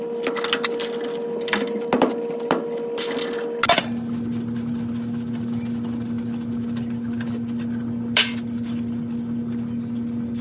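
Ratchet and socket clicking and clinking against steel while the brake caliper bolts are backed out, in an irregular run of sharp metallic clicks over the first four seconds. A single louder clink follows about eight seconds in, over a steady low hum.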